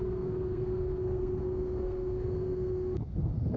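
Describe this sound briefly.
The 80mm electric ducted fan of an FMS Futura RC jet whines at a steady pitch over loud wind rush on the onboard camera.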